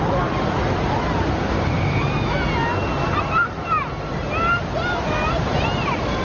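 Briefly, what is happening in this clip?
Steady rush of churning whitewater in the channel of an Intamin river rapids ride.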